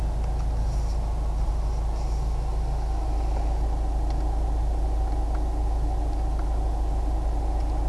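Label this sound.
car engine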